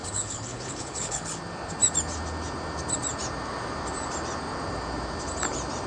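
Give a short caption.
High, thin calls of small songbirds: short falling notes in quick runs of several, repeated throughout with brief pauses.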